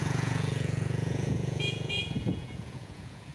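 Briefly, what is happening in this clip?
Eicher 551 tractor's diesel engine running.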